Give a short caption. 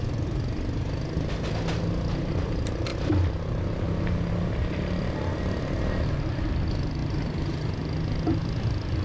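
Steady low rumble of riding along a concrete road.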